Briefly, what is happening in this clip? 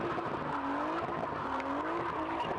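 Nissan Skyline doing a burnout: the engine is held at high revs, its pitch rising and dipping a few times, over a continuous screech of spinning tyres.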